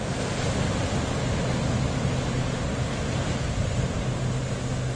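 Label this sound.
ocean waves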